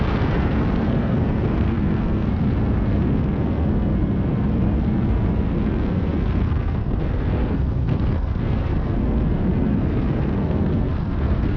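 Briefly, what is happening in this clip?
Light high-wing propeller plane's engine and propeller droning steadily in cruise flight, with heavy wind rushing over the microphone.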